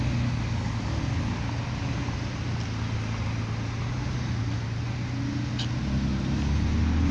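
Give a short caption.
McLaren 720S twin-turbo V8 idling steadily.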